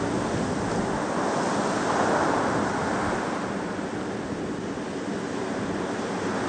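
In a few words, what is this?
ocean waves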